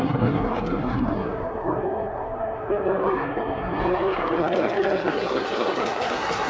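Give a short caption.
F-16 fighter jet's engine giving an ear-splitting roar as it flies overhead, with a whooshing, phasing sweep as it passes and turns.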